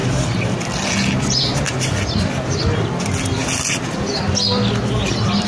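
Green husk leaves being torn and peeled off a baby corn ear by hand: short, dry rustling tears, several in a row, with a sharper one about three and a half seconds in.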